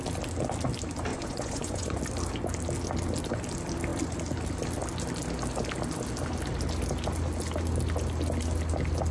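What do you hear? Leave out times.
Beef shank and marrow-bone broth boiling in a stainless steel stockpot, with a dense, steady bubbling and popping over a low steady hum.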